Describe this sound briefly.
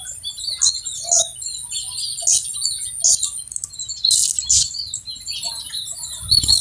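Small birds chirping in short repeated calls, over a thin steady high-pitched tone.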